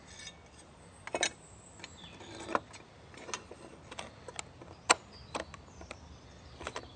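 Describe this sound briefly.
Flat sheet-metal pieces of a homemade collapsible pot stand clinking, tapping and scraping against each other and the wooden table as they are handled and slotted together.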